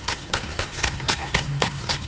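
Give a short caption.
A knife chopping spring onions on a wooden chopping board.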